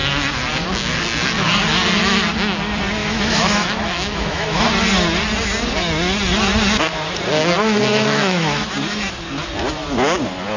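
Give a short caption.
Several two-stroke motocross bikes racing on a dirt track, their engines revving up and down over one another in quick rising and falling pitches as the riders accelerate and back off.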